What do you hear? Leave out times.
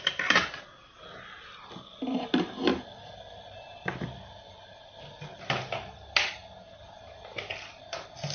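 Tool scraping and clicking against a phone circuit board as a glued eMMC chip is drilled and scraped away. The strokes come in short irregular scrapes.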